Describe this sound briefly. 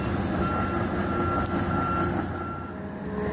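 Hitachi Zaxis 200 crawler excavator working, its diesel engine running steadily under load, with metallic squealing and clanking.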